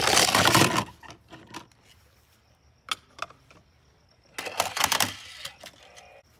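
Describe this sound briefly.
Plastic toy cars clattering and rolling on a plastic playset ramp: several short bursts of rattling, with separate clicks and knocks between them.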